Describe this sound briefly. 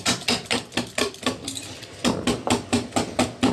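Hand wire whisk beating a runny cake batter in a glass bowl.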